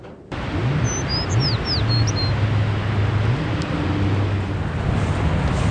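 A quiet start gives way, about half a second in, to outdoor ambience: a steady low rumble like distant traffic, with a bird chirping several times in quick succession around one to two and a half seconds in.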